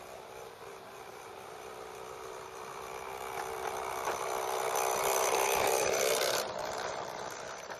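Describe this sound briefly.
Battery-powered model railbus running along garden-railway track.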